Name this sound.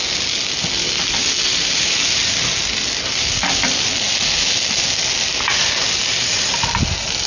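frying food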